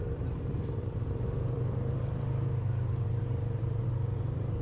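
Honda ATV engine running steadily at low revs, a continuous hum that grows slightly stronger about one and a half seconds in.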